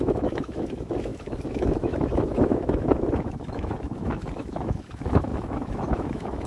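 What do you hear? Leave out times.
Two Shetland ponies pulling a cart at a steady pace on a gravel track: hooves and cart wheels crunching on the gravel as a continuous clatter of small clicks.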